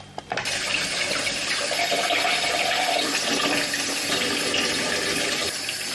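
Kitchen tap running into a stainless steel sink while hands are washed under the stream. The water comes on a little under half a second in, after a few light clicks, and then runs steadily.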